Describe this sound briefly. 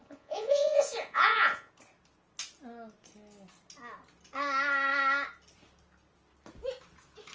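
Children's voices talking and calling out in snatches.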